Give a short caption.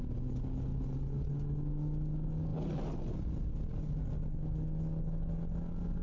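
Ford Puma's engine running under way.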